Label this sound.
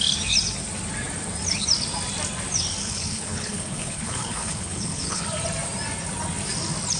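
birds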